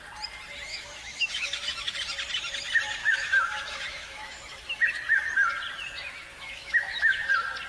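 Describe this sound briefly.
Outdoor birdsong.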